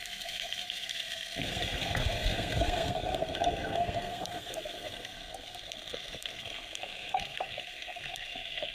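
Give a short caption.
A scuba diver's breathing heard underwater: three long rushes of exhaled bubbles from a Scubapro regulator, with a steady hiss and scattered crackling clicks in between.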